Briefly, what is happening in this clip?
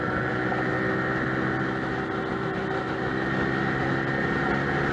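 Lexmoto Milano scooter's engine running on the move, heard over road and wind noise.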